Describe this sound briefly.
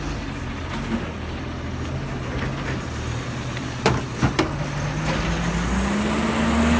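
Autocar garbage truck's diesel engine idling.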